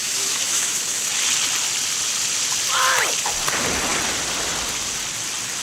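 Fire hose gushing a steady stream of water, a continuous rushing spray. About three seconds in, a brief falling pitched sound cuts across it, followed by a short low rumble.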